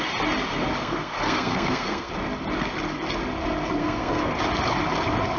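Water splashing and churning at the surface beside a boat as a shark strikes at a bait float, with louder surges of splashing about one and a half seconds in and again near the end.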